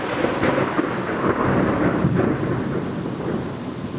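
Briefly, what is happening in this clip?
Thunder.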